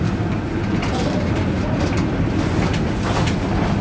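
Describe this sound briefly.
Funicular car running along its track: a steady low rumble of the wheels on the rails, with scattered clicks and knocks.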